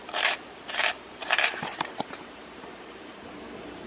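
Crisp toasted bread of a sandwich crunching in three short, crackly bursts in the first two seconds, followed by a few faint clicks.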